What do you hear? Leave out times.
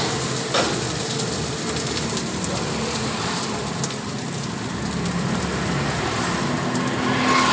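Fried rice sizzling in a steel wok while a metal spatula stirs and scrapes it, with frequent sharp clinks of metal on the wok.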